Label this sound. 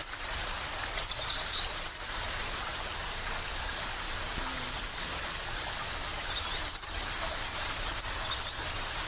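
bird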